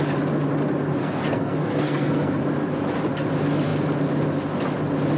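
A fishing dragger's engine running with a steady hum, under the hiss and splash of a deck hose spraying water over fish in the deck pen.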